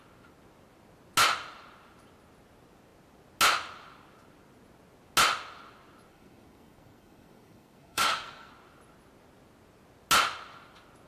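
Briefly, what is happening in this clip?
Canik TP9 9mm semi-automatic pistol fired in slow, steady single shots.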